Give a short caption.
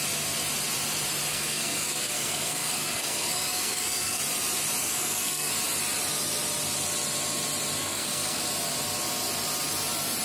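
Starch processing-line machinery running: motors, conveyors and vibrating screens carrying chopped material make a loud, steady noise with a constant hum.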